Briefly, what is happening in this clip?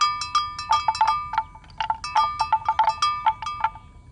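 Metal bell hung on a water buffalo's neck clanking in quick irregular runs as the animal moves, with short pauses between runs.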